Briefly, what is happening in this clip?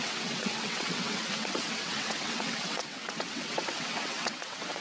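Steady rain falling on wet ground and puddles.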